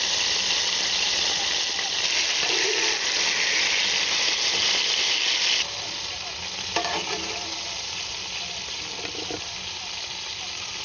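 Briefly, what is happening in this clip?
Beef liver sizzling as it fries in hot fat.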